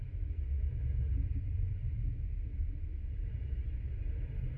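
Double-stack container freight train rolling past close by: a steady, loud rumble of wheels on rail.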